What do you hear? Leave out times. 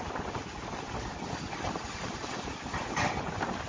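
CAT 426F backhoe loader's diesel engine running steadily under load as the backhoe digs in brick and concrete rubble.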